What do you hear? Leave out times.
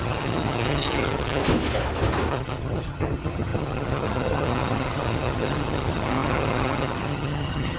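Heavy mining machinery at work: the big diesel engine of an ore haul truck runs with a steady deep drone. Over it come whines that rise and fall in pitch, a few chirps, and bursts of clanking and rattling from the loading rope shovel and its load.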